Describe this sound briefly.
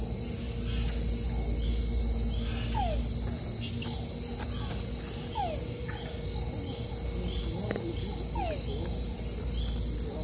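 Night rainforest insect chorus: crickets and other insects trilling steadily.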